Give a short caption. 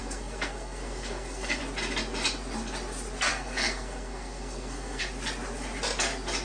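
Scattered light metallic clinks and taps as tools and bolts are handled around a stainless steel washing machine drum.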